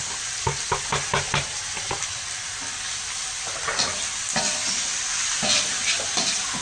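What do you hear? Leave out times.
Shredded carrot and cabbage sizzling in hot oil in a metal wok as a metal spatula stirs and scrapes them.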